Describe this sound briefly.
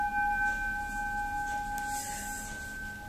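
A metal singing bowl ringing out after being struck, sounding two steady tones, one lower and one higher, that slowly fade away.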